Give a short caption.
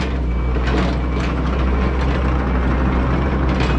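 Yanmar ViO80 excavator's diesel engine running steadily as the machine travels over fresh fill.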